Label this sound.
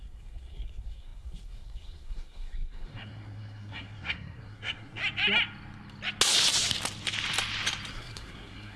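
rifle shot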